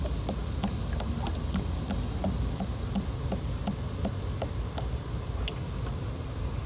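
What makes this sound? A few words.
metal rod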